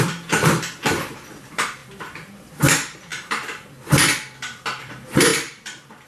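A Yamaha Banshee's freshly rebuilt 472 cc two-stroke twin being kick-started for its first start. It gives a series of short, irregular bursts as it is kicked over, but it does not catch and run.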